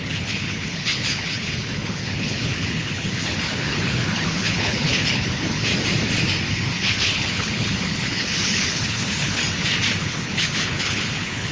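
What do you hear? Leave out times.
Long freight train of open-top wagons passing close by: a steady rumble of wheels on rail with rapid clickety-clack and clatter as the wagons' wheels cross the rail joints.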